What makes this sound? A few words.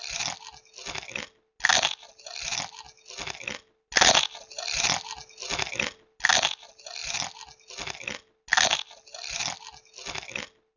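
potato chips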